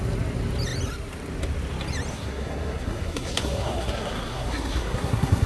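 Wind rumbling on the microphone of a camera on a moving bicycle, with road traffic. Short high chirps sound about every second or so.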